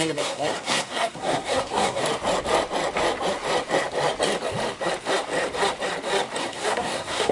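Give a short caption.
Hand saw cutting through bamboo with quick, even back-and-forth strokes, in several bouts separated by short pauses.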